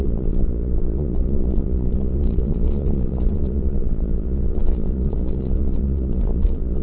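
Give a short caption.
Steady road and engine rumble heard from inside a moving car's cabin, with faint, intermittent voices over it.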